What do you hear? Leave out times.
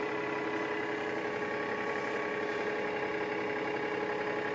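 Massey Ferguson tractor's diesel engine idling steadily, heard from inside the cab.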